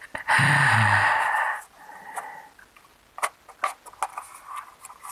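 A man sighs, a breathy, lightly voiced exhale about half a second in. After it come a few light clicks and taps as the plastic VR Box headset is handled.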